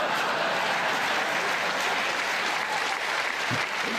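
Studio audience applauding: a steady, dense wash of clapping.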